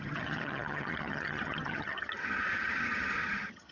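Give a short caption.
Diver's exhaled breath bubbling out of a scuba regulator, heard underwater.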